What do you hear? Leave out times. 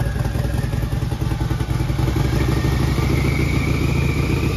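Turbocharged Harley-Davidson V-twin motorcycle engine running.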